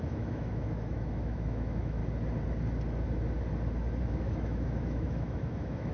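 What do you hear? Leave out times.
Steady engine and tyre noise of a road vehicle driving at motorway speed, heard from inside the cab.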